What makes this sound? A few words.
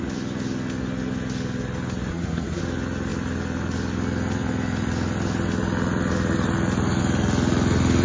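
lawn mower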